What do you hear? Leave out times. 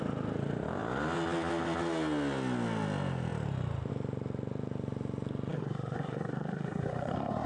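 Yamaha YZF-R125's single-cylinder four-stroke engine through an aftermarket Devil exhaust, ridden on the road.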